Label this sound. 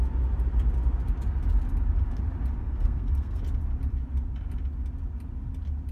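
car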